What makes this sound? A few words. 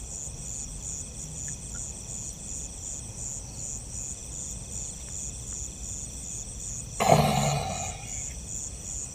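cricket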